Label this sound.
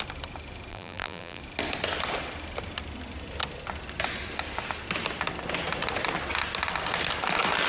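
footsteps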